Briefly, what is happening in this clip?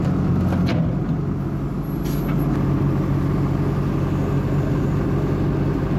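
JCB backhoe loader's diesel engine running steadily.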